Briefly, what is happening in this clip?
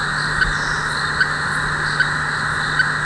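Insects chirring steadily in forest.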